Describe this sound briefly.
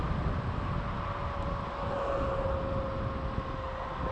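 Electric scooter's hub motors whining at speed.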